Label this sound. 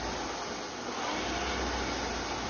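rowing machine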